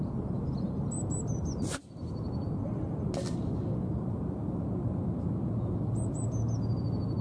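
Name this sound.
air rifle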